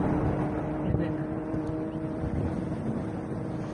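Steady road and wind noise of a moving car, heard from inside the cabin, with a faint steady hum held from just after the start to near the end.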